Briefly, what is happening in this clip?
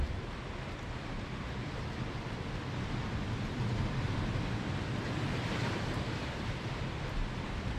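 Steady wind rumbling on the microphone over the wash of sea surf, with a few short knocks.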